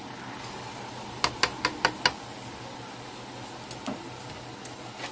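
A spatula knocking against the rim of a large skillet, about five quick taps in under a second, around one and a half seconds in, over a steady low hum.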